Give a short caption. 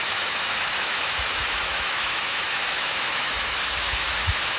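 Waterfall falling onto rocks, a steady rushing hiss.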